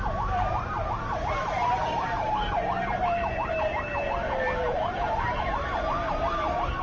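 Fire engine sirens sounding together, heard from inside the moving truck: a slow wail rising and falling, overlaid by a fast yelp that cycles about three times a second, with the engine's low rumble underneath.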